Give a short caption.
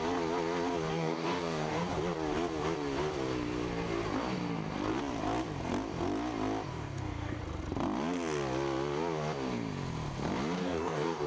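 Racing quad's engine revving hard, its pitch rising and falling again and again as the rider accelerates, shifts and backs off around a motocross track. It is heard close up from on board, with a steady rush of noise over it.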